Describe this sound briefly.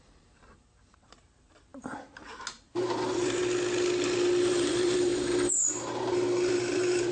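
Light clicks and knocks of clamps being handled.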